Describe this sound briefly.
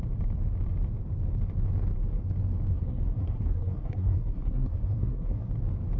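Loud, steady low rumble of a vehicle on the move, with a few sharp knocks.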